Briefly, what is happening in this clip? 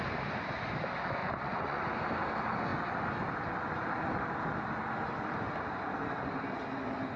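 Highway driving noise: a steady rumble of tyres on the road.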